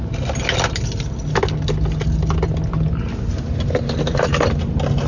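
Microphone box and its packaging being handled and opened by hand: rustling and crinkling with scattered small clicks and taps.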